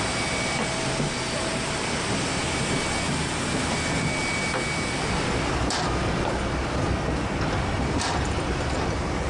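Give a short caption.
Steady roar of aircraft and ground equipment on an airport apron.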